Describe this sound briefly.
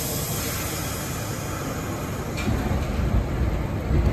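R62A subway train running on the track, heard from inside the car.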